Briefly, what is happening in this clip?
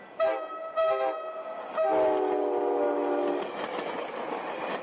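Train horns sounding in a run of separate recordings. First comes a horn over the rumble and clatter of a moving train.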